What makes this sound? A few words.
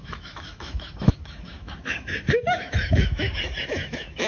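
laughter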